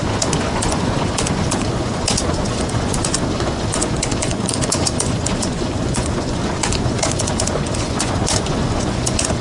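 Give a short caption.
Typing on a low-profile Apple Magic Keyboard: quick, irregular key clicks in runs with short pauses, over a steady soft background hiss.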